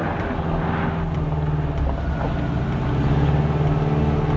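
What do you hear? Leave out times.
Volkswagen Vanagon van's engine running at steady low revs as the van crawls up a rocky trail.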